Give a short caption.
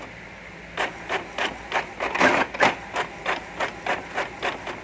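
Inkjet printer printing.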